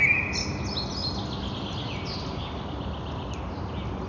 recording from the Sonic Surveys of Tallinn workshop, May 2010